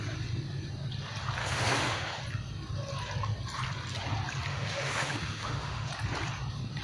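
Small waves washing and lapping against the shore in slow swells about every three seconds, over a steady low rumble.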